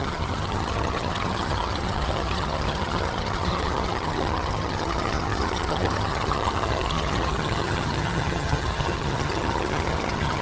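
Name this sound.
stream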